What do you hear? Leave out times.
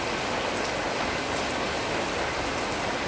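Steady rain falling on trees and foliage, a continuous even hiss with faint scattered drop ticks.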